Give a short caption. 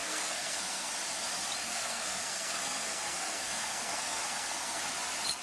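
Mobile crane running steadily as it hoists a sailboat mast, a constant hiss-like noise.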